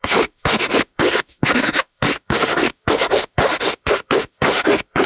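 Chalk writing on a blackboard: a run of short scratchy strokes, about two a second, each starting with a light tap.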